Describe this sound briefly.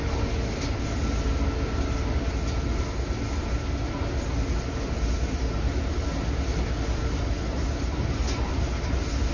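Inside the cab of an EMD WDP4 (GT46PAC) diesel-electric locomotive running at speed: its 16-cylinder 710 diesel engine and running gear make a steady low rumble.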